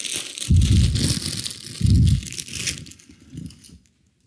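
Clear plastic packaging crinkling as it is handled close to the microphone, with two dull thumps about a second apart; the crinkling stops about three seconds in.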